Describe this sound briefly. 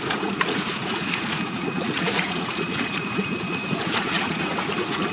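Shallow tank water splashing and sloshing as koi thrash and are scooped up in plastic bags, with many short splashes over a steady trickle of water running into the tank.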